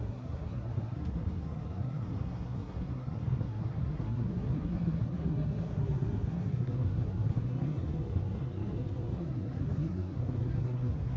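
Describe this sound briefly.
City street traffic: engines and tyres of passing cars make a steady rumble.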